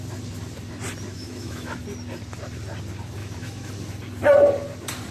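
Dogs panting, then a single loud, short bark from one dog near the end.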